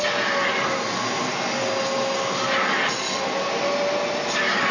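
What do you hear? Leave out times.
Wet-extraction upholstery vacuum running steadily, its motor whine wavering slightly in pitch. Its nozzle is drawn in repeated strokes across a wet fabric car seat, sucking up water and dirt, and a hiss swells with each stroke.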